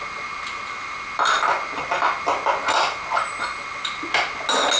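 Metallic clinking and rattling of brass chips and lathe tooling being handled on a Taig benchtop lathe, in irregular clusters from about a second in, busiest near the end. A steady faint whine runs underneath.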